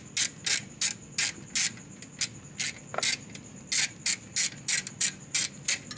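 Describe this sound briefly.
Ratchet wrench worked back and forth in quick, even strokes.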